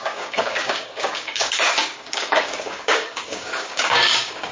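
Clear plastic toy packaging crinkling and crackling in irregular bursts as it is handled and pulled open, with small plastic pieces clicking inside.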